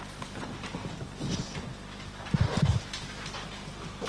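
A few soft knocks, then a cluster of heavy low thuds about two and a half seconds in, close to the microphones: handling noise at a witness stand as something is knocked against the desk or microphone stand.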